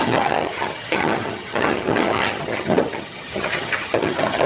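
A spoon scraping and knocking around a plastic mixing bowl as thick banana bread batter is stirred by hand, in irregular strokes about every half second.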